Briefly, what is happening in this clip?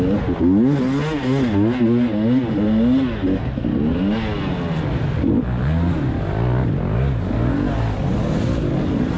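Enduro dirt bike engine, heard from the rider's helmet, revving up and down in quick throttle blips.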